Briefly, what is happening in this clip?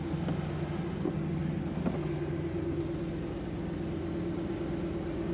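Semi-truck diesel engine idling with a steady low hum.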